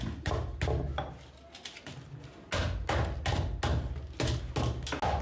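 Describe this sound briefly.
Hand hammer beating a thin steel strip on a wooden log block.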